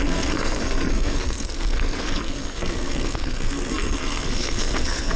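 Mountain bike riding fast down dirt singletrack: tyres rolling over the dirt and the bike rattling, with scattered sharp clicks, all under a steady wind rumble on the microphone.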